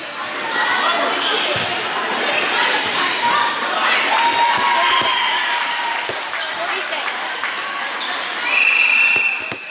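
Players and spectators chattering and calling out in a large, echoing sports hall, with a long, high whistle blast near the end. As it ends, a volleyball is bounced on the court floor a few times.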